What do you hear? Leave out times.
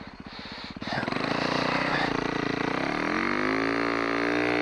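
Snowbike's engine running at low revs.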